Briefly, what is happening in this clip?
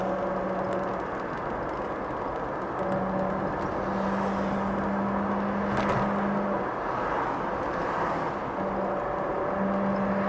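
In-cabin sound of a 1989 Mercedes 300 TE 4MATIC (S124) with its straight-six driving at town speed: steady engine and tyre noise.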